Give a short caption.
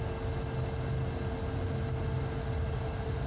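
Steady low rumble with a constant hum in a Boeing 737-800 full flight simulator cockpit: the simulated airliner rolling out on the runway and slowing under manual braking, with faint high ticks scattered through it.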